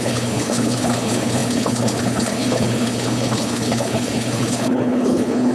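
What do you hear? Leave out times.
Pressure canner on the stove holding about 11½ pounds: a steady hiss and boil with a fast, fine rattle over a low hum.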